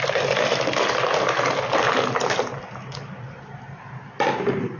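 Falsa juice poured in a stream onto ice cubes in a steel bowl, splashing and gurgling for nearly three seconds, then a single sharp knock about four seconds in.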